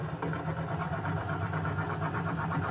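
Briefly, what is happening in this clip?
Bench-top oil friction tester's electric motor running at about 2000 RPM with a steady hum, under a fast rhythmic metal-on-metal grinding from the test bearing against the spinning wheel.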